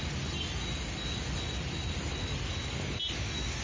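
Steady road-traffic and vehicle rumble heard while travelling along a busy city road, with a short high beep about three seconds in.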